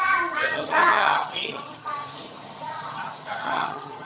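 Young children's high-pitched voices talking and calling out over one another, loudest in the first second or so.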